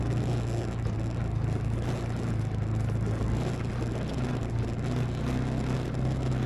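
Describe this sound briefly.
BigHorn 550 side-by-side UTV's engine running steadily under load, a constant low drone as it climbs a steep, rocky hill trail.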